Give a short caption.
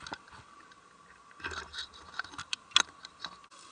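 Underwater sound through a camera's dive housing.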